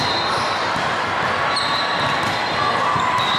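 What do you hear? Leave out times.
Volleyball rally in a large hardwood-floored sports hall: the ball is served and hit back and forth, with sharp slaps of hand on ball, over a steady din of voices and high, brief squeaks.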